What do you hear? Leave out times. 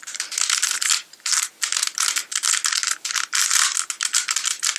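Modded Rubik's brand 3x3 cube (an edge cube with added internal pieces, lubricated) turned fast in a timed speedsolve: rapid bursts of plastic clicking and clacking as the layers turn, broken by short pauses.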